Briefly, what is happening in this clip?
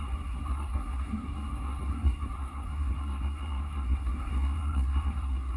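Jeep engine running at low trail speed over a rough dirt track, heard as a deep, uneven rumble.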